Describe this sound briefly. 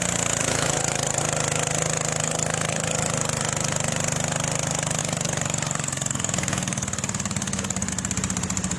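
Small garden tractor engines running hard under load while pulling a weight-transfer sled, a loud steady drone.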